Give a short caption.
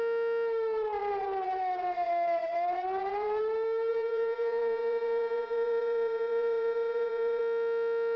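Outdoor tornado warning siren sounding a loud, steady tone.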